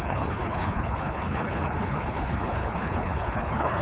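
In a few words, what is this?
wind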